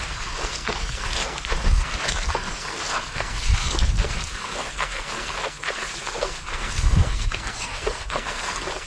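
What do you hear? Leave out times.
Splashing and rustling of movement through wet, harvested rice-field stubble, with many small crackles throughout.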